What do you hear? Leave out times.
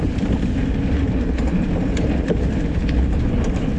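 Mountain bike ridden over a rough dirt trail: a steady, heavy rumble from wind on the microphone and tyres on the ground, with the bike rattling and scattered clicks and knocks as it goes over bumps.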